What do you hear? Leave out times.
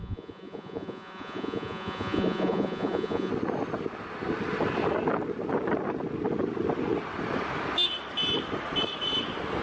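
Road traffic heard from a moving vehicle.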